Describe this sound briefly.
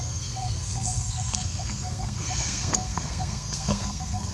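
Outdoor ambience.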